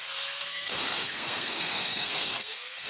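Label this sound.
grinder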